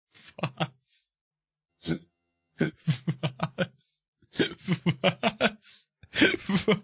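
A man laughing hard in several bursts of quick, pitched "ha" pulses, with short breaks between them.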